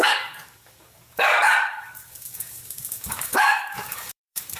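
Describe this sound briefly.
Dachshund barking in alarm at fireworks: about a dozen sharp barks, some single and some in quick runs of two or three.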